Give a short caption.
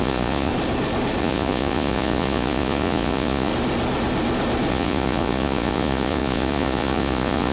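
Large MAN inline diesel engine running, loud and steady, with a high whine over the engine noise.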